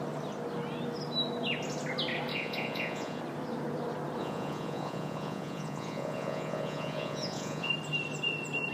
Popoli Provincia di Pescara, Italia - Uccelli